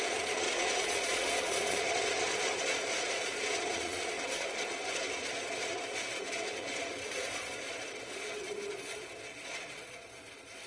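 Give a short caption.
Band saw starting up.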